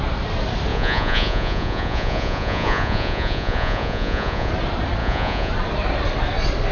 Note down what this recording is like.
Agricultural products market, Traffic sound